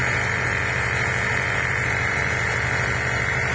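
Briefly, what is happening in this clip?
A compact 12V portable tire inflator (air compressor) runs steadily while pumping up a flat scooter tire.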